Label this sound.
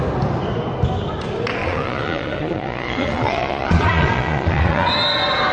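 volleyball game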